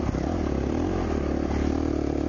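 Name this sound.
dirt bike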